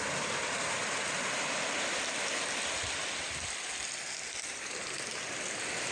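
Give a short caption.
Steady rush of water, waves washing on the shore.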